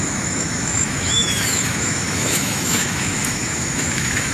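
Steady high-pitched insect chorus, with a short bird chirp about a second in and a few light clicks.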